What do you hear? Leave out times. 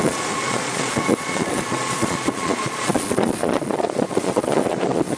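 Bonadeo 368 center console boat running under way: a steady engine note with a high tone over rushing wind and water.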